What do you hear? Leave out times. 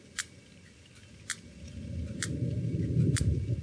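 Sperm whale clicks.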